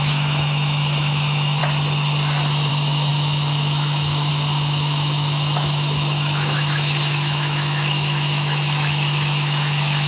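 A steady low hum with a faint hiss behind it, unchanging throughout.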